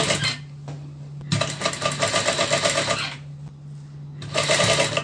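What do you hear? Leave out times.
Frister+Rossmann FR101M industrial sewing machine stitching crinoline onto tulle in four short runs of rapid, even needle clatter with pauses between, over a steady low hum.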